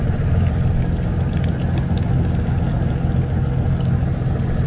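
Boat engine running with a steady low drone that holds one pitch, a few faint ticks over it.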